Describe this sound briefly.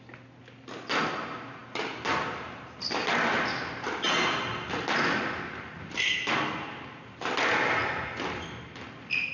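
Squash rally on a glass court: repeated sharp hits of the ball off rackets and the walls, echoing in a large hall.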